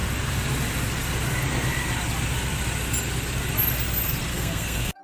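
Engine idling steadily with a low, even hum; the sound cuts off abruptly near the end.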